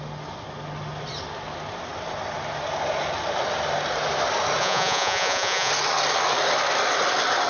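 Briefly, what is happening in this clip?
Gauge 1 model goods train running on garden track.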